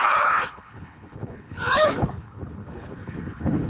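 A person's loud yell at the start, then a short, high, rising whoop about two seconds in.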